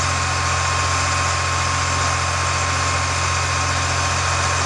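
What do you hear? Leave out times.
International DT466 inline-six diesel engine of a vacuum truck running steadily while parked, a deep even drone with a steady high whine over it.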